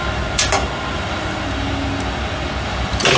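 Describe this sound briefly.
Cable-tie barb inserting machine cycling.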